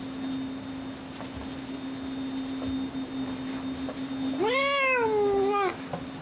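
Domestic cat giving one drawn-out meow about four and a half seconds in, rising in pitch and then sliding slowly down over a little more than a second.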